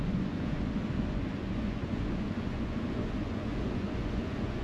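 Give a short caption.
A harbour ferry's diesel engines running at low power.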